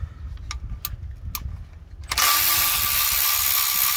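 A few light metal clicks. About two seconds in, a cordless power tool starts and runs steadily with a constant whine, spinning out a size 10 bolt on the shifter cable bracket.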